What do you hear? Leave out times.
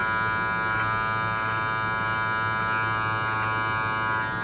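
Electric hair clipper running with a steady buzz as it shades the lines of a shaved 3D hair-tattoo design.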